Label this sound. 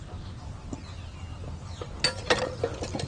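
dough mixing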